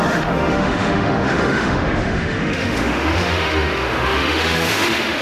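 Dirt bike being ridden over a dirt arenacross track, heard from an onboard camera: steady drivetrain noise and rushing air with a low rumble.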